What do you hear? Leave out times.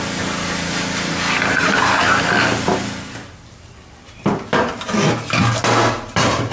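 Rusty pressed-steel toy truck parts handled and pried apart on a workbench: scattered metallic clicks, taps and clinks.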